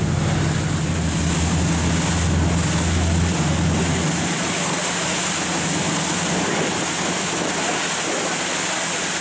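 Wind and rushing water noise from a moving boat, over a steady low boat-engine hum that fades out about halfway through.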